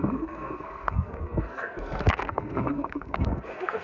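Sea water sloshing and splashing around a camera held just under and at the surface, with a muffled underwater rumble and gurgling broken by short splashes.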